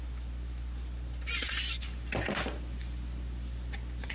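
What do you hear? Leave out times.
Small screwdriver driving screws back into a multimeter's circuit board and plastic case: scattered light clicks, ticks and short scrapes of handling.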